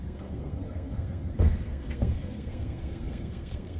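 Steady low rumble of a city street with vehicles idling, broken by two dull thumps a little over half a second apart near the middle.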